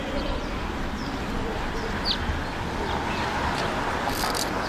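Steady rumble of street traffic, with a few short, high chirps of birds over it.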